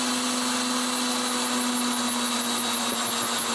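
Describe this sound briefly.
Lathe tool post grinder running steadily at one pitch, its wheel grinding a diameter on a hardened steel R8 arbor with a continuous grinding hiss.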